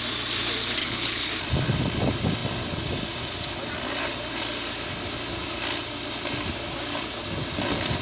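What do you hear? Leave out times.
Hammer mill grinding dry maize stalks into feed: a steady rushing whir of chopped stalks, with a machine engine running steadily underneath.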